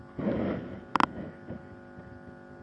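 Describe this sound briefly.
Wooden pieces knocked, handled and set down on a workbench.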